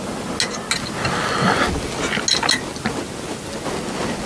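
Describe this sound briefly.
Scattered sharp clicks and taps of small metal parts and hand tools being handled during 3D printer assembly.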